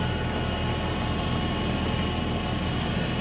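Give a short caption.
Oliwia berry combine harvester at work driving down a row of bushes: a steady engine drone with constant high-pitched whine tones over it, unchanging throughout.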